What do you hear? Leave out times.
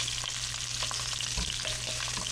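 Italian sausages searing in hot oil in a skillet: steady sizzling full of small crackles and spatters. Silicone-tipped tongs turn them over, with a couple of soft knocks against the pan.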